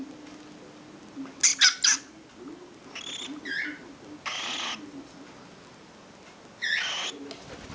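Cockatiel chick calling in short, scattered bursts: three quick sharp chirps about one and a half seconds in, a few more a second later, a longer raspy call around the middle and another near the end.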